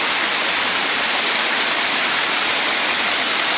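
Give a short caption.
Steady rush of water during heavy rain.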